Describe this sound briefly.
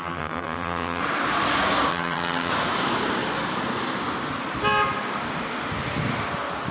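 Street traffic going by.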